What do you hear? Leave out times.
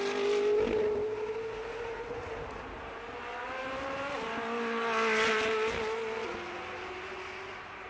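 Several fast cars going past one after another, their engine notes rising under acceleration and falling as each one passes.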